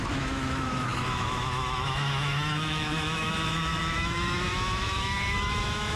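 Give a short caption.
Racing go-kart engine under hard use.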